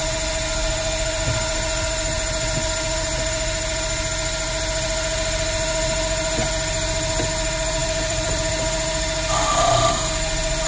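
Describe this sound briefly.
A small lathe motor runs steadily with a constant whine as it spins a carbon fiber cue shaft.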